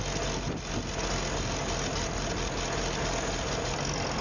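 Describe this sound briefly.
Engine of an open 1944–45 military vehicle running steadily on the road, with wind rushing on the microphone.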